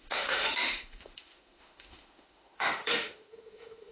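Hard objects clattering and knocking: a quick bunch of sharp knocks just under a second in, then two more close together near three seconds. After them comes a faint steady hum.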